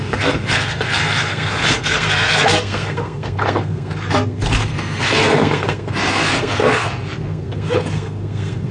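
Cardboard packaging and a soft protective wrap rubbing and scraping as a boxed iMac is handled and worked out of its box, with scattered light knocks and rustles.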